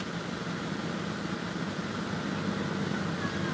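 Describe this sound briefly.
Steady hum of a vehicle engine with road noise, even and unbroken throughout.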